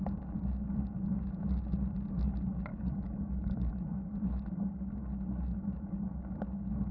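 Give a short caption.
Muffled, steady road noise from a bicycle-mounted camera climbing a highway: riding noise on the microphone with a constant low drone, and motor traffic passing on the road.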